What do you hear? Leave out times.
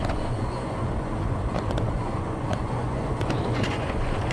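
Road and engine noise inside a moving car, picked up by a dashcam microphone: a loud, steady low rumble with many small clicks and rattles scattered through it.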